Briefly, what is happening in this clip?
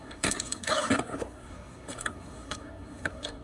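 Hex wrenches and other small metal tools clinking and rattling against a steel toolbox as they are put into it.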